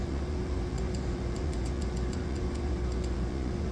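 Light, irregular ticking of a computer mouse scroll wheel as a web page scrolls, several ticks a second, over a steady low hum with one faint constant tone.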